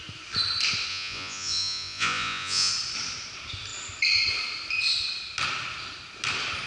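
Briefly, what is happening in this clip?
Basketball game sounds on a hardwood gym floor: sneakers squeaking in short, high bursts and a basketball bouncing with sharp knocks, scattered irregularly.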